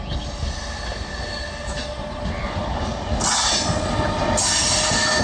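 Electric multiple-unit local train approaching and running past close by: the rumble of wheels on the track grows louder, with two loud hissing bursts about three and four and a half seconds in, then the carriages rush past at their loudest near the end.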